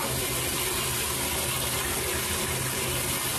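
Water running from a bathroom tap: a steady, even hiss.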